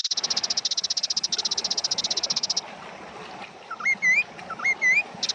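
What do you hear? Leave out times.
Kaso-kaso bird calling.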